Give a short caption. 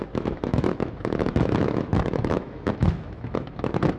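Professional fireworks display: a rapid, continuous barrage of shell bursts and bangs.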